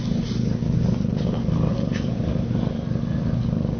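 Domestic cat purring faintly and steadily, a low continuous rumble close to the microphone.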